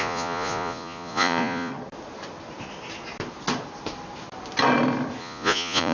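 Kitchen clatter of a ceramic plate and food being handled on a stone countertop: two sharp knocks with a ringing decay, about three seconds apart, then a quick pair of clicks near the end.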